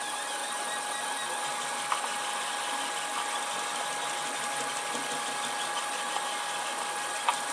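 Protomaker Sprint FDM 3D printer running a print: its stepper motors and fans make a steady whir with a constant whine. Two faint clicks come through, one about one and a half seconds in and one near the end.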